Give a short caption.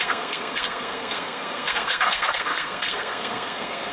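Blacksmith's hammer striking steel on the horn of an anvil, shaping a forged calla lily, with a ringing clang on each blow. The blows come in runs of quick, light strikes.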